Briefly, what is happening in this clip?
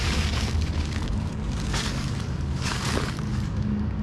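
Dry Cement All rapid-set concrete mix being shaken out of its paper bag into a plastic mixing tub.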